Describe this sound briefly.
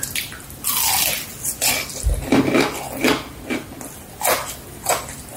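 Soft, close-miked chewing of crispy fried chicken: irregular crunches and crackles of the breading, with some wet mouth sounds.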